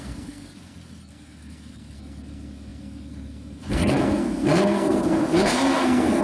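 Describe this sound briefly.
Porsche Cayman GT4's 3.8-litre flat-six through EVOX ValveTronic stainless mufflers.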